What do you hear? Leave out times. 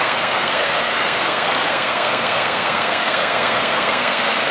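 Small waterfall pouring into a pool: a steady rush of falling water with no change in strength.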